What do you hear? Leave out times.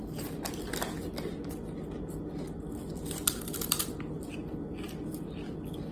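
Crisp fried wheat-flour chicharrones being bitten and chewed.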